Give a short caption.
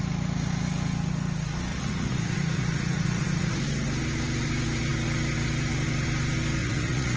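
Pressure washer running steadily while its jet hisses against a concrete path.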